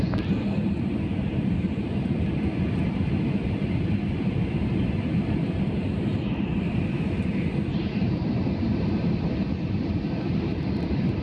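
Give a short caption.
Turbofan airliner heard from inside the cabin: a steady, loud drone of engines and rushing air, deepest in the low end with a faint steady hum.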